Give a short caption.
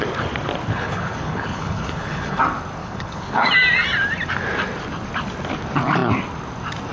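Small dogs playing.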